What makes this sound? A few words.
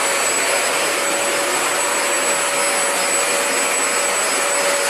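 electric motor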